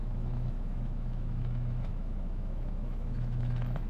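High-voltage electrical arc burning at a substation line insulator: a loud, steady, low electrical buzz that swells and fades about once a second, with scattered sharp crackles, the sound of a live line fault arcing to ground.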